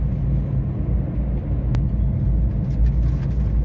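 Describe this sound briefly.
Car driving steadily, with continuous low road and engine rumble heard from inside the cabin.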